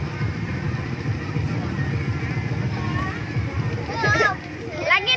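Children playing on an inflatable bouncy castle: a child's high-pitched voice calls out briefly about three and a half seconds in and again, louder, near the end, over a steady low rumble.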